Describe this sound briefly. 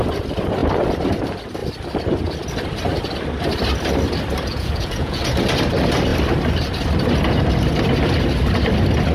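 Running noise of a moving vehicle heard from on board.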